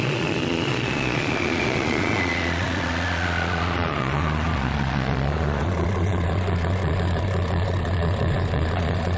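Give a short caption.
Cummins diesel pickup truck engine running while the truck is driven.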